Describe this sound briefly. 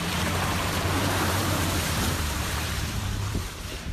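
Pickup truck driving through deep floodwater on a dirt road: water rushes and splashes against the truck.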